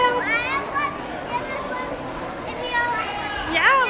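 A young child's high voice, with a held note near the start and quick rising glides at about half a second and again near the end, over steady background crowd chatter.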